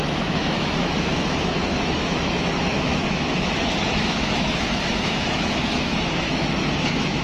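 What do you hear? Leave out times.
Diesel locomotive engines running steadily beside the track: a constant mechanical drone with a low hum over a rushing noise.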